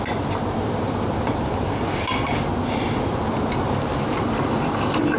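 A few light metallic clicks and taps from the lathe tool grinding jig as its tool holder is handled and pulled back from the grinding wheel: one a quarter-second in, two close together about two seconds in, and a couple near the end, over a faint steady background.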